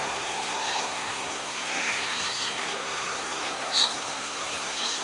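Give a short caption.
Steady hiss of water spraying from a garden hose onto a freshly mulched garden bed.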